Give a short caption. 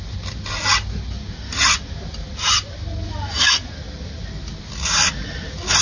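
Hand file scraping a key blank held in locking pliers, filing down the marks left while impressioning a key to a lock.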